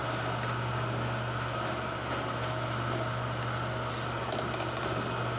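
Steady low room hum, even in level throughout, with a few faint knocks about four and a half seconds in.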